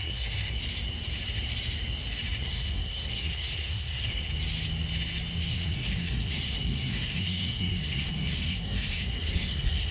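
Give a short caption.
Crickets and other night insects chirping in a steady, pulsing chorus, with a low rumble underneath.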